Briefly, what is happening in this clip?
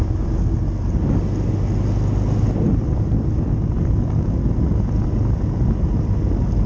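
Motorcycle being ridden: a loud, continuous low rumble of engine and road noise.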